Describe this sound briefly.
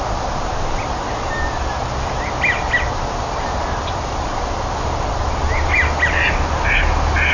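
Ducks calling on a marsh: scattered short calls.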